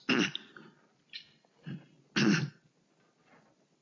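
A man coughing and clearing his throat several times in short, separate bursts. The loudest come just after the start and about two and a half seconds in.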